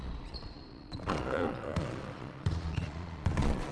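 Basketball bouncing on a hard court: a handful of sharp thuds, with a high squeak about half a second in.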